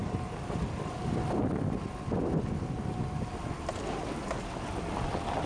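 Four-wheel-drive vehicle's engine running under load on a rough mountain dirt track, a steady low rumble with a faint whine, a few knocks from the track, and wind buffeting the microphone.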